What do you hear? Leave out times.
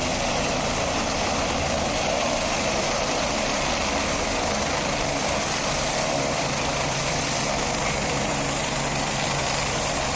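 Helicopter idling on the pad, its engine and rotor running steadily with a constant hum and whine.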